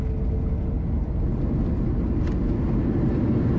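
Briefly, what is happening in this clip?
Airliner cabin noise while the aircraft rolls along the runway: a steady, low rumble of engines and rolling wheels.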